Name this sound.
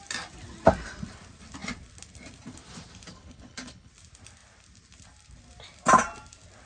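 dishes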